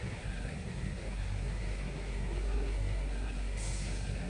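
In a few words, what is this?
boat engine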